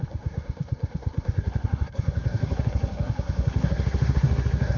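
Small two-wheeler engine running at low speed with a steady, even putter while the bike is ridden slowly into a parking spot; it gets a little louder about two seconds in.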